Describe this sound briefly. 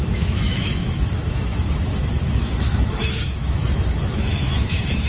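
Freight cars rolling past, a steady low rumble of wheels on rail with high-pitched wheel squeal that comes and goes several times.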